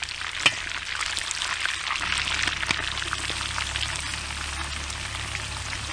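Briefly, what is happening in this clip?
Lamb pieces frying in hot oil in a kazan: a steady sizzle.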